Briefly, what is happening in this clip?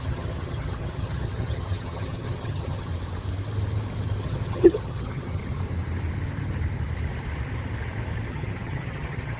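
Steady outdoor background.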